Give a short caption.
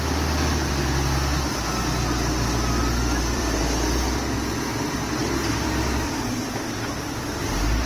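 Wheel loader's diesel engine working under load, its low drone rising and falling as the machine drives and lifts its bucket to tip stone into a batching plant hopper, with a few sharp knocks along the way.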